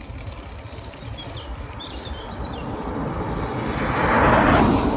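A car approaching and passing close by, its tyre and engine noise swelling to a peak about four and a half seconds in and then cutting off suddenly. Birds chirp a couple of seconds in, over the low rumble of the bicycle rolling.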